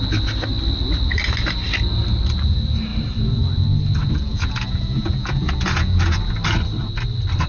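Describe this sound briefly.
A cassette tape being handled and pushed into a car stereo's tape deck: a string of sharp plastic clicks and clacks.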